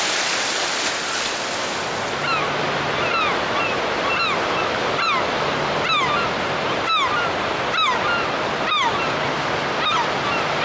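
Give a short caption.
Sea surf breaking on a beach.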